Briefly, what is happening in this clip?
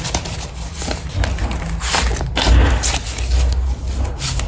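Paper dollar bills rustling and flicking as a stack of cash is handled and sorted by hand.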